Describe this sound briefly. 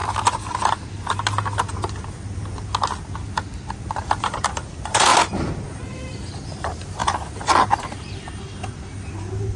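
Plastic toy vehicles clicking and clattering as they are handled and set down.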